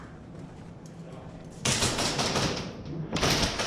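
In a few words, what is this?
airsoft gun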